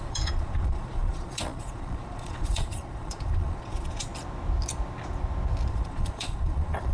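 Kitchen scissors snipping cubes of radish kimchi on a ceramic side plate, with metal tongs clicking against the plate in irregular sharp clicks. A louder cluster of clattering knocks comes near the end as the plate and pan are handled.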